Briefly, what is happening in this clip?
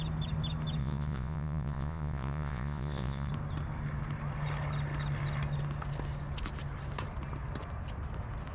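Outdoor tennis-court ambience: a steady low hum under scattered pops of tennis balls being struck.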